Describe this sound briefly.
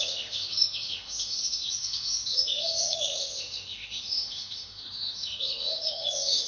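A caged wild-caught songbird singing a long, fast, unbroken run of high chirps and trills.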